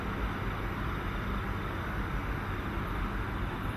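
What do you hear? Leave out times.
Steady, even rumble and hiss of distant jet aircraft engines, with no single event standing out.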